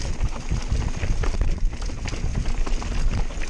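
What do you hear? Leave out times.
Canyon Spectral AL 7.0 EX full-suspension mountain bike descending a dirt trail at speed: tyres running over packed dirt and bumps, with the bike clattering in irregular knocks over a steady low rumble of wind on the camera microphone.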